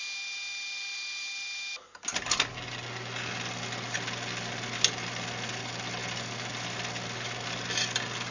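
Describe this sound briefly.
Metal lathe running steadily, its motor and gearing giving a constant whine.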